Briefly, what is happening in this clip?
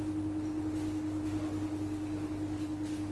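A steady hum held at a single pitch, with a few faint clicks.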